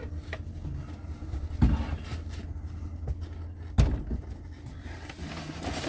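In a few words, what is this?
wooden board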